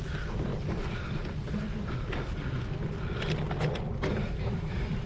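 Steady low wind rumble on the microphone of a cyclocross bike being ridden over rough ground, with several sharp clicks from the bike a little over halfway through.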